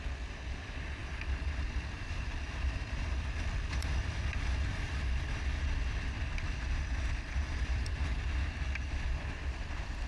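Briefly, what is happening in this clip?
Wind buffeting the microphone over the steady rumble of a motorcycle being ridden along a winding road.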